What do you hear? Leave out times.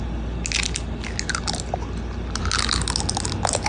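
Close-up crunchy chewing: a snack being bitten and chewed right by the phone's microphone, in quick irregular crunches with a couple of short pauses.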